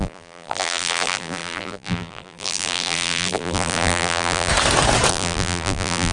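Crunching and crackling of objects, among them a plastic soda bottle, being crushed under a car tyre, in two stretches with a short break between them.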